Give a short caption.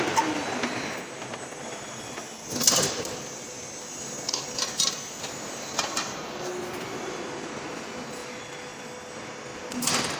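Embossing roll forming machine for rolling shutter door slats running, a steady mechanical hum as steel strip from the coil feeds through the roller stations. Several sharp metallic clanks break in.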